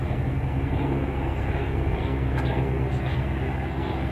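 Car engine running steadily at low revs, a low even hum, with a few faint high ticks here and there.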